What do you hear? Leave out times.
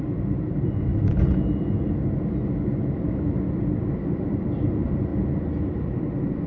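Steady road and engine noise heard from inside a moving vehicle.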